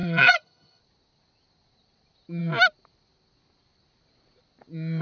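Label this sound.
goose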